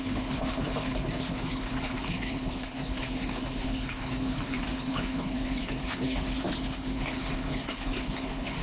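Hot oil sizzling and crackling around a large whole fish frying in a stainless steel wok, with many small spatters and a couple of louder pops in the second half. A steady low hum runs underneath.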